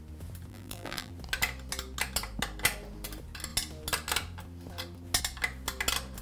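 Steel open-end wrench clinking and ticking against the metal fitting of an air compressor's pressure gauge as the gauge is unthreaded from the tank: a quick, irregular run of sharp metal clicks and taps that starts about one and a half seconds in.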